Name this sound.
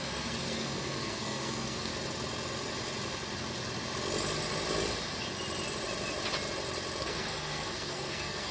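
wheel loader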